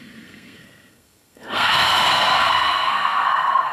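A woman's deep breath: a soft inhale, a brief pause, then from about one and a half seconds in a long, loud releasing exhale, a sigh that fades near the end.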